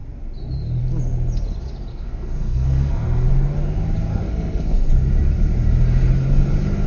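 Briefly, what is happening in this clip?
Car engine and road rumble heard from inside the cabin while driving, the engine note rising and falling several times as the car speeds up and changes gear.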